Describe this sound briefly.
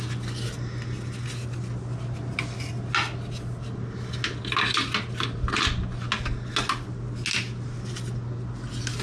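Metal hand tools and small metal parts clinking and tapping at irregular intervals over a steady low hum.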